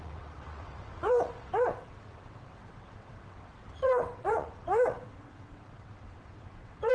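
A dog barking off-camera, seven barks in three short groups: two, then three, then two.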